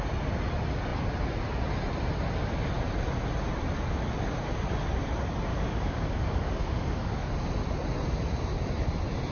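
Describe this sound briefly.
Steady rushing of the Niagara River's whitewater rapids and the Horseshoe Falls pouring over the brink: an even, unbroken noise, heaviest in the low end.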